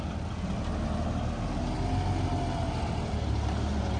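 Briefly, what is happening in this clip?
Heavy goods truck's diesel engine running at low speed while the truck manoeuvres slowly, its pitch rising and falling a little with the throttle.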